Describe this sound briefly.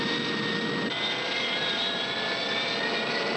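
Jet engine of an A-7 Corsair II (Allison TF41 turbofan) running on the ground: a steady roar with a high whine, broken by a few abrupt cuts. The whine slowly rises in pitch in the latter half.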